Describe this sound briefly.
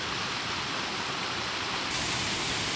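Steady rush of a mountain stream's flowing water.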